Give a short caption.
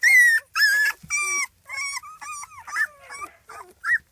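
17-day-old rough collie puppies crying in many short, high-pitched squeaks, some sliding up or down in pitch, in bunches with quieter gaps between.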